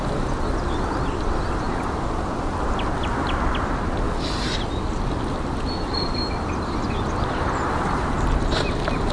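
Ribeye steaks sizzling on a hot cast-iron griddle: a steady hiss with scattered small pops.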